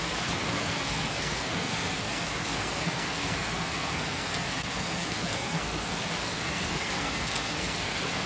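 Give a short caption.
Steady rain falling on conifer trees: a constant, even hiss with no lulls.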